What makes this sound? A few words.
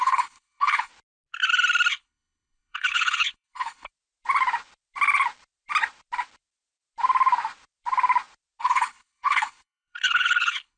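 animal call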